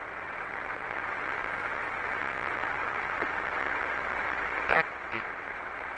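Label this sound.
radio static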